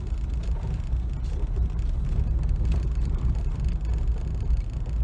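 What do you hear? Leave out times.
Dacia Duster driving slowly over a rough dirt track, heard from inside the cabin: a steady low rumble of engine and tyres, with a few light knocks.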